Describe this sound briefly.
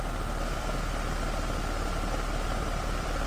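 Rheem single-stage heat pump outdoor unit running: its top-discharge fan and compressor give a loud steady hum and rush of air with a faint whine, about 75 dB-A at the cabinet.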